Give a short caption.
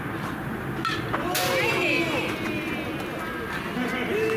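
Distant voices of ballplayers calling and chattering across the field.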